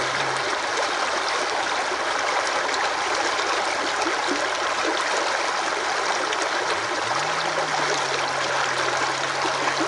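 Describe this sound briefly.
Aquarium filter's water return splashing and trickling steadily into the tank, with a faint low hum underneath that slides up in pitch a few times.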